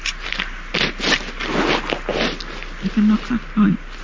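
Close rustling and scattered crunches of people shifting about on stony gravel ground and moving their clothing, with a short low murmur of a voice about three seconds in.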